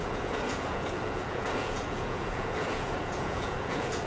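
JR Hokkaido KiHa 150 diesel railcar heard from inside the driver's cab while running: a steady rumble of engine and wheels on the rails, with the wheels clicking over rail joints every second or so.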